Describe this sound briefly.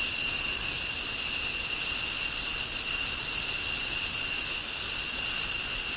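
F-15 twin turbofan jet engines running with a steady high-pitched whine over a loud rushing hiss, the pitch holding unchanged throughout.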